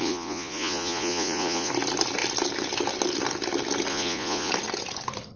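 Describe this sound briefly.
Kitchen tap running steadily onto parsley in a plastic bowl in the sink. After a brief break, the sound turns quieter and uneven, with water splashing and several sharp knocks as wet parsley is rinsed and handled in a stainless-steel colander.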